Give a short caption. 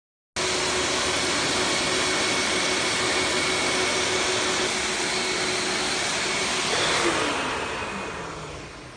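A self-serve car wash's handheld air-blower dryer running loud with a steady whine.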